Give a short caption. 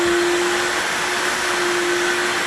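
Kärcher carpet-cleaning machines running, a rotary disc brush machine and a spray-extraction vacuum.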